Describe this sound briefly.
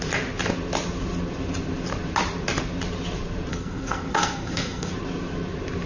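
Tarot cards being handled and shuffled.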